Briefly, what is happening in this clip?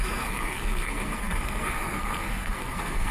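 Mountain bike tyres rolling on a wet dirt-and-gravel track, with wind rushing over the microphone and occasional rattles and clicks from the bike.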